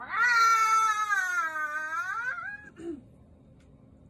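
A woman making a silly, long, high-pitched vocal sound that lasts a little over two seconds, sagging slightly in pitch and rising at the end, followed by a short falling sound about three seconds in.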